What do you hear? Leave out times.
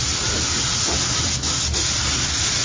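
Compressed-air gravity-feed spray gun spraying epoxy primer: a steady hiss of air and paint, broken by several short pauses as the trigger is let off.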